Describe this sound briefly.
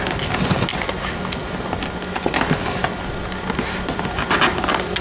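A litter of two-week-old beagle puppies nursing: soft, scattered suckling clicks and smacks, with some rustling as they shift against the mother.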